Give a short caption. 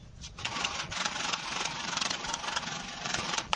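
Metal hand tools tapping and scraping against a Honda Activa scooter's plastic body panels on a stone work block, as dents are worked out: a dense run of sharp clicks and knocks.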